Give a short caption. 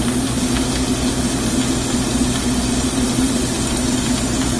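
Shrimp and mushrooms sizzling in a skillet of pan juices: a steady frying hiss with faint crackles, over a steady low hum.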